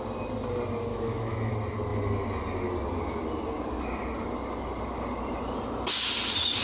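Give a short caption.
Interior running noise of a NefAZ 5299 city bus with a Cummins ISBe diesel and Voith automatic gearbox, driving along: a steady rumble with a faint whine that slides in pitch.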